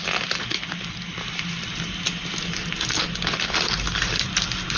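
Thin plastic packaging crinkling and rustling as it is handled and cut with scissors, with many small scattered crackles.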